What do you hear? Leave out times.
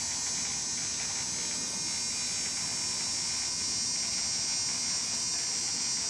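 Steady electric buzz with a high-pitched whine.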